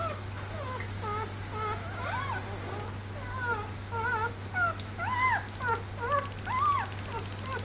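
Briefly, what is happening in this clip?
Five-day-old puppies squeaking and whimpering as they nurse.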